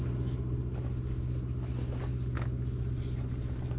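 Diesel engine idling, a low, steady rumble that does not change, with a few faint light clinks about halfway through.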